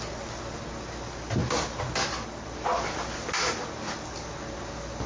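A few light knocks and clunks, about five over two seconds starting near one and a half seconds in, as metal hardware is handled and set down on a table: a hard drive in its metal carrier and the DVR's open steel case.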